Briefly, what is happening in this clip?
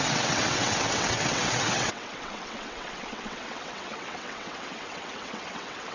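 Waterfall: a thin cascade of water falling down a rock face and splashing into a shallow pool, a steady rushing hiss.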